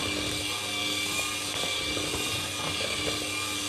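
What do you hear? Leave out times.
Electric hand mixer running steadily, its beaters whirring through thick cake batter in a bowl.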